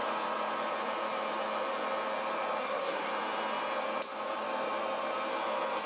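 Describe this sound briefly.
Elechomes hot-air popcorn maker switching on and running with a steady, loud blower hum.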